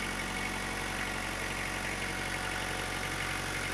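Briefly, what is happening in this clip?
Kubota compact tractor's diesel engine running steadily and close by, a loud, even drone, as the tractor hauls the rope that lifts the wind turbine's power head.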